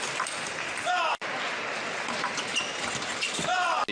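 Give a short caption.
Table tennis rallies: quick, sharp clicks of the ball off rackets and table, with several short squeaks of players' shoes on the court floor over a crowd background.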